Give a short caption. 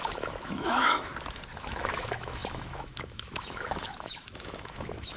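Creek water sloshing and splashing around wader-clad legs as someone wades and fishes, with scattered small knocks. A thin high whine comes and goes in short patches.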